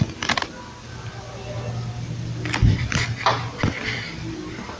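Handheld camera handling noise: a few sharp clicks and knocks, clustered around three to four seconds in, over a faint low hum in a quiet room.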